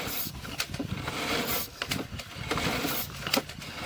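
Sewer inspection camera's push cable being pulled back through the line, with irregular clicks and knocks over a steady noisy background.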